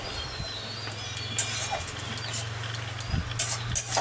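A metal spatula stirs and scrapes a thick masala paste in a wok, with several sharp knocks of the spatula against the pan about one and a half seconds in and in a quick cluster near the end. A steady low hum runs underneath.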